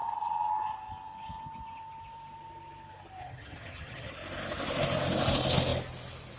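Truck traffic on a climbing mountain road. First a faint steady high whine slowly falls and fades, then a light truck drives past close by, its engine noise swelling to a loud peak before cutting off abruptly.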